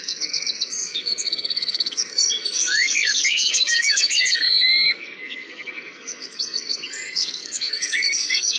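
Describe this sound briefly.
Songbirds singing: many quick chirps and sweeping calls with bursts of fast trills.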